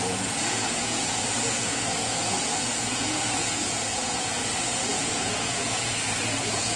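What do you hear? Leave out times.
Sheep-shearing handpiece running steadily as it clips through a sheep's fleece: a continuous hiss with a low hum underneath.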